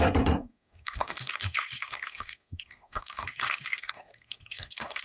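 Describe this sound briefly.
Silicone spatula stirring and folding a thick, wet cream in a glass bowl: irregular runs of short squelching clicks, stopping and starting several times.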